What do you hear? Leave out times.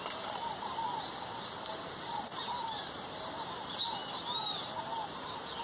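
Insects trilling steadily in a continuous high-pitched drone.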